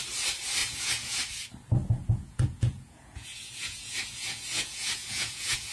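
Ink blending brush swirled over cardstock: faint, soft brushing, about four strokes a second. About one and a half seconds in, a quick run of about five low knocks breaks in before the brushing resumes.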